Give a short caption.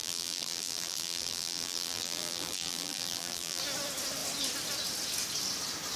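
Steady high-pitched insect chorus buzzing and shrilling, with a few faint short chirps scattered through it.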